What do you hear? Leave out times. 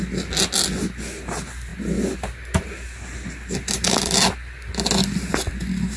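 Iron being run along a pillowcase's French seam: faint, intermittent scraping and rustling as the soleplate slides over the cotton fabric and the bumpy seam, with a few light clicks.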